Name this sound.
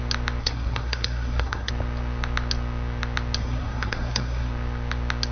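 button clicks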